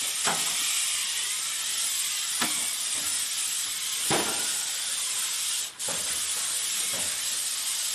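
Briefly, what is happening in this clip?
Competition robot's electric drive motors and gearing whirring as it drives and runs its mechanisms.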